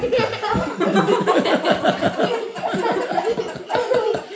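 Laughter in quick repeated bursts, with a couple of dull thumps in the first second.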